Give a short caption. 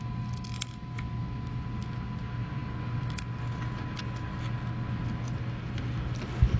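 Light plastic clicks and taps from a 3D-printed PLA prosthetic hand (Flexy-Hand 2) being handled and turned over.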